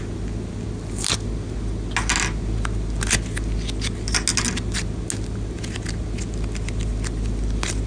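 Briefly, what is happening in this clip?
Thin clear plastic tray being handled and pressed.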